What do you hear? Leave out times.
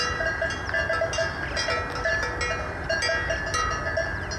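Many cowbells clanking irregularly and overlapping, ringing at several different pitches.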